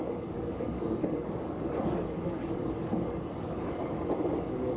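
Steady rumble and running noise of a moving train, heard from inside the passenger car.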